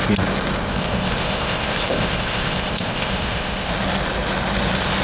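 Handheld sparkler burning with a steady fizzing hiss, broken by two sharp snaps, one about half a second in and a louder one at about three seconds.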